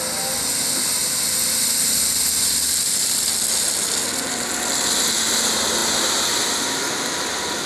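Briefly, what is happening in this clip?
Volvo EC210B crawler excavator's diesel engine running steadily with a whine as it digs and shifts crushed stone.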